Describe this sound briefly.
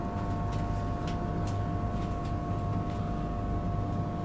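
Steady hum of the onboard equipment inside a Mk4 passenger coach of an Intercity 225 train standing still.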